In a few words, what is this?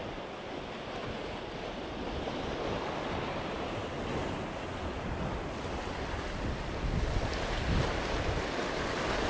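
wind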